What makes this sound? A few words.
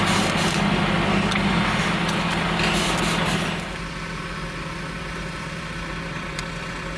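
car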